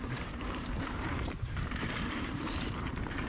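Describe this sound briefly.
Mountain bike riding fast down a dirt singletrack. The tyres rush over the dirt and the bike rattles and knocks over bumps, with wind noise on the action camera's microphone.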